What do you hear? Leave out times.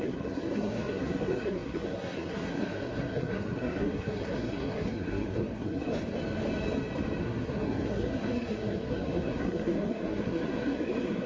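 Union Pacific mixed freight train's cars rolling past a grade crossing: a loud, steady rumble with the clickety-clack of wheels over the rail joints.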